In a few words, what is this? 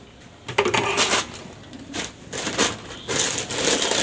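plastic packet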